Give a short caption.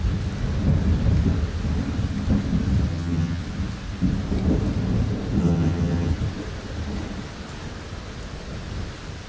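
Thunderstorm.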